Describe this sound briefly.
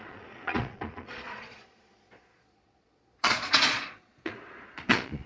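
Electric range oven door pulled open with a rattling scrape.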